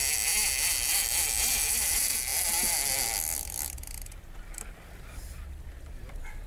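Heavy big-game fishing reel's drag buzzing as a hooked bluefin tuna pulls line off, cutting off suddenly about four seconds in, over wind rumbling on the microphone.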